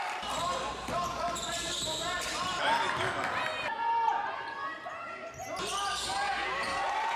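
Basketball game sound in a gym: a ball bouncing on the court amid indistinct voices in a large hall.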